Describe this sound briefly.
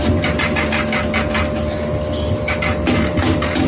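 Monk parakeet foraging in a stainless steel food bowl.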